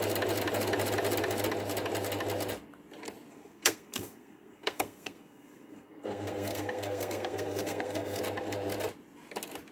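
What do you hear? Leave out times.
Electric sewing machine stitching a seam in seven short runs.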